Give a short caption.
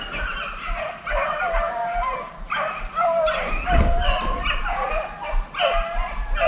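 A pack of hunting dogs baying and yipping together, several voices overlapping in a continuous chorus, as hounds do when running a rabbit.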